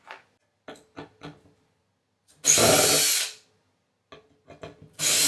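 Cordless drill-driver running in two short bursts, about a second each, driving the screws that clamp the processor in the CPU socket of a 2013 Mac Pro processor board.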